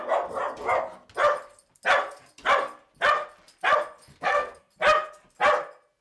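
Small dog barking at the mail carrier: a quick flurry of barks at first, then single barks about every half second, with a brief pause near the end.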